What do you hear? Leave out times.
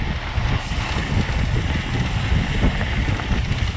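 Wind buffeting the microphone of a camera riding on a mountain bike, mixed with the rumble of tyres rolling over a dirt trail, with an occasional knock from the bike.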